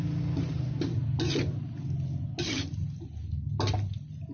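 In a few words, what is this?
spatula wok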